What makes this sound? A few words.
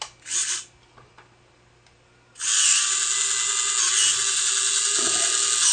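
retract motor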